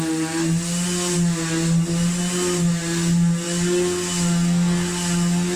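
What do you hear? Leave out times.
Cordless battery sander running, pressed on the painted wooden top of a chest of drawers to take it back to bare wood.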